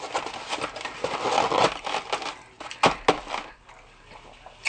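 Styrofoam takeout clamshell container being handled, its foam rubbing and squeaking in a dense crackle for about two seconds. Then two sharp knocks a little after three seconds in, and a lighter click near the end.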